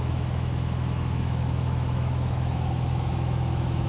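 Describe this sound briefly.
Cessna light aircraft's piston engine and propeller running steadily in flight, heard from inside the cockpit.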